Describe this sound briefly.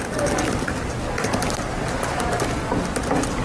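Laptop keyboard keys clicking in irregular runs, with a faint murmur of voices underneath.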